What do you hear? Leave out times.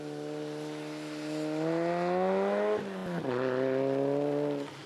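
Citroën Saxo race car's engine revving hard in a slalom run. It climbs in pitch again and again, broken by sudden drops as the driver shifts or lifts between the cone chicanes, and is loudest as the car passes close.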